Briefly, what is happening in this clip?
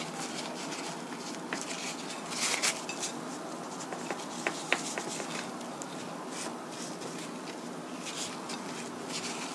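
Paper towel rubbing along the rim of a plate as it is wiped clean: soft, scratchy strokes that come in short runs, with a few faint clicks.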